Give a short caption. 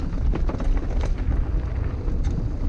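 Scott Genius full-suspension mountain bike descending a dirt singletrack: tyres rolling over dirt and rocks, with constant rattling and clicking from the chain and frame. Wind rushes over the helmet-mounted microphone in a steady low rumble.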